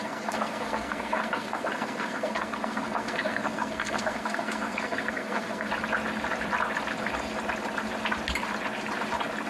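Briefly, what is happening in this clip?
Chicken soup broth boiling steadily in a stainless steel stockpot: dense bubbling with many small pops.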